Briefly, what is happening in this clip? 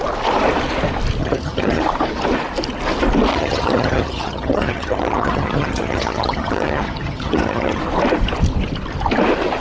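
Paddle strokes splashing into choppy sea water beside a stand-up paddleboard, with water lapping against the board in irregular splashes. Wind gusts rumble on the microphone.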